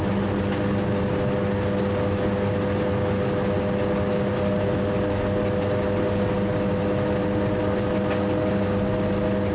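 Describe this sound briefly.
Running noise inside the driver's cab of a moving electric train: a steady hum made of several held tones over a continuous rumble.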